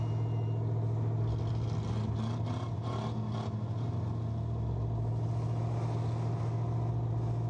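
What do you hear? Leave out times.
Demolition derby Chevy truck's LS1 V8 idling loud and steady inside the stripped cab.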